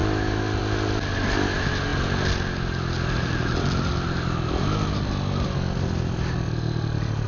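Keeway RKS single-cylinder four-stroke motorcycle engine running at a steady cruising speed while riding, with wind rushing over the on-board microphone.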